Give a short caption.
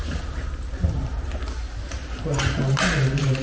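Footsteps with scattered knocks and scuffs on bare, debris-strewn floorboards, over a low handling rumble.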